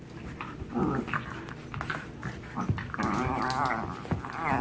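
A small dog growling and whining in play as it wrestles a blanket, with wavering calls about a second in and again through the second half, and the blanket rustling and scuffing throughout.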